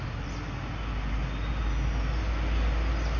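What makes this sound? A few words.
traffic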